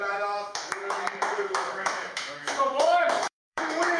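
A group of people clapping together in a quick, even rhythm, about four claps a second, with shouting voices over the claps. The sound cuts out briefly near the end.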